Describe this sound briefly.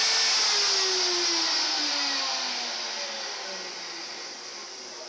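Hobby CNC router's spindle motor running loud and steady.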